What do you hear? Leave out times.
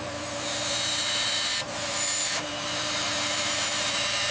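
CNC machine milling and drilling steel: a steady machine hum and spindle tone under a continuous hiss of cutting.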